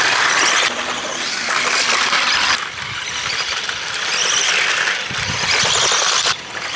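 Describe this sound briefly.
Electric RC buggy (Tamiya Grasshopper II type) driving on a dirt track: the motor whines in repeated surges as it accelerates and lets off, with the tyres scrabbling and throwing dirt.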